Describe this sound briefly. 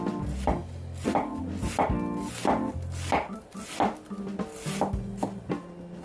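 Kitchen knife shredding a wedge of raw cabbage on a wooden cutting board.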